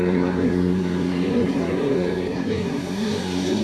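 An engine running steadily, a constant pitched drone that eases off slightly toward the end.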